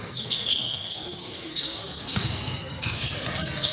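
Basketball game on a hardwood gym court: rubber-soled sneakers squeak again and again in short high-pitched chirps as players cut and stop, with the ball bouncing on the floor.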